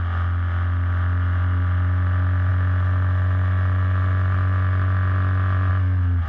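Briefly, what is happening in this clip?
Formula Vee race car's air-cooled Volkswagen flat-four engine at racing revs, heard from on board the car.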